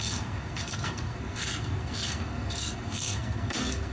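Ratchet socket wrench clicking in short rasping runs about every half second as bolts on a washing machine's rear panel are undone, with one sharper knock a little under four seconds in.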